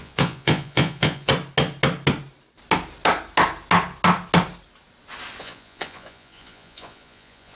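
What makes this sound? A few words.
hammer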